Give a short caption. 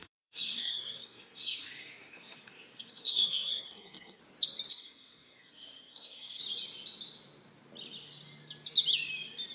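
Small birds chirping and singing, a run of short, quick calls that glide up and down in pitch, one after another.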